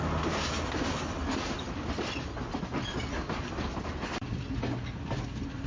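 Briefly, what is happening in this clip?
Passenger trains passing close by on the track: a steady rumble with repeated clickety-clack of wheels running over rail joints.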